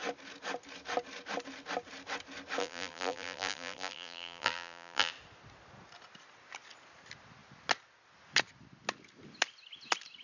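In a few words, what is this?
hand saw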